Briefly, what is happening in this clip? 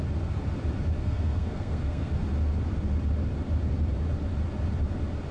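Road and tyre noise inside the cabin of a Waymo Jaguar I-PACE, an electric car, driving along a city road.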